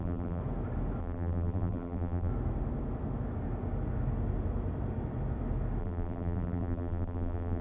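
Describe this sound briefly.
Steady low rumble of a ship's machinery heard on deck, with a faint steady hum over it.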